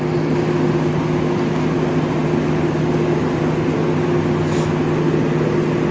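Passenger train standing at a platform with its machinery running: a steady hum made of a constant low drone over an even rushing noise, unchanging throughout.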